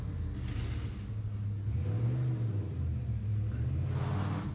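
Low, steady engine rumble whose pitch rises and falls briefly about halfway through, with a short hiss near the end.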